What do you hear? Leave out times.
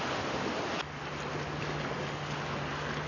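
Sea waves breaking and washing on the shore at high tide, swelling and ebbing, with wind buffeting the microphone.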